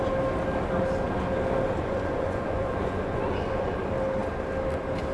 Entering the large hall of the „Fernbahnhof“ at Frankfurt Airport. The echos in this space have a kind of psychodelic effect. There are not many people, the ticket counter is open but very reduced...
Hessen, Deutschland, 24 April 2020, ~17:00